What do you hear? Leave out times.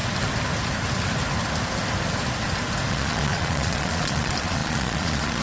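Steady rain falling, a constant hiss over a low rumble, with a few faint ticks.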